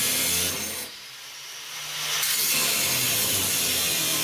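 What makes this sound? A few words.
angle grinder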